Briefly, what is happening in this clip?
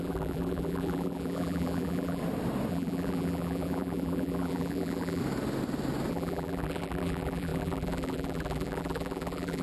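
Helicopter running on the ground with its main rotor turning: a loud, steady rush of engine and rotor.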